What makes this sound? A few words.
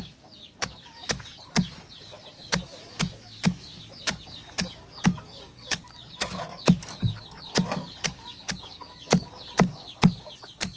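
knife chopping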